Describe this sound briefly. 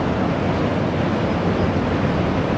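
Whitewater rapids rushing steadily, an even roar of churning water.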